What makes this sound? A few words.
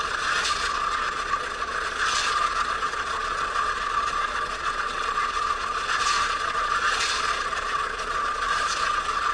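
hiss and beeping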